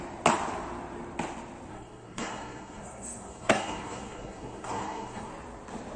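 Beach tennis paddles hitting the ball in a rally: sharp pops about a second apart, the first, the serve, the loudest, others fainter, each with a short echo in a large hall.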